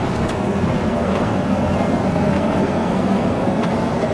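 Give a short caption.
Steady road noise of a car driving along a city street, heard from inside the cabin: engine and tyre hum with no distinct events.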